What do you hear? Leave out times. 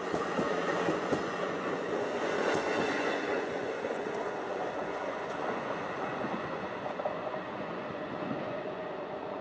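NJ Transit Multilevel bilevel commuter coaches going past on the rails, gathering speed: a steady rumble with wheels clicking over the rail joints.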